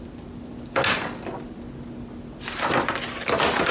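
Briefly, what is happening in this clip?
Paper sheets and a flat corrugated cardboard box being handled and unfolded: bouts of rustling with sharp cardboard clicks and knocks, between quiet stretches.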